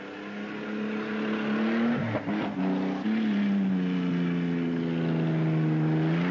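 White 3000 truck engine running hard under load. Its pitch holds, sags over a couple of seconds, then climbs again near the end. A short burst of noise cuts in about two seconds in.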